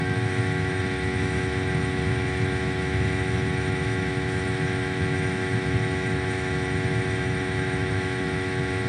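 Steady background hum made of several held tones, with no other sound over it.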